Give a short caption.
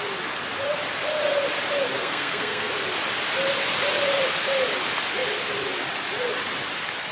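A bird's low hooting call.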